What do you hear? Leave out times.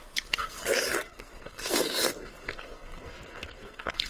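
Close-miked eating sounds: a person pulling meat off a braised sheep's head with gloved hands, biting and chewing it. A steady run of small clicks.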